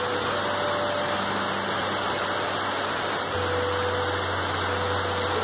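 Steady rain falling on the leaves of trees, an even hiss, with a faint low hum beneath it.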